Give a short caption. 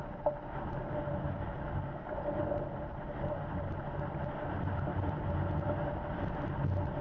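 Wind buffeting the microphone and water rushing past the hulls of a Corsair F-24 MKII trimaran sailing fast in strong wind.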